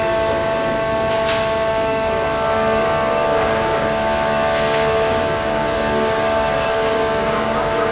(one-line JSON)
{"title": "Ascolto il tuo cuore, città, I listen to your heart, city. Several chapters **SCROLL DOWN FOR ALL RECORDINGS** - Night with Shruti box in background in the time of COVID19 Soundscape", "date": "2020-05-12 22:43:00", "description": "\"Night with Shruti box in background in the time of COVID19\" Soundscape\nChapter LXXIV of Ascolto il tuo cuore, città. I listen to your heart, city\nTuesday May 12th 2020. Fixed position on an internal terrace at San Salvario district Turin, fifty two days after emergency disposition due to the epidemic of COVID19.\nStart at 10:43 p.m. end at 11:07 p.m. duration of recording 23’52”", "latitude": "45.06", "longitude": "7.69", "altitude": "245", "timezone": "Europe/Rome"}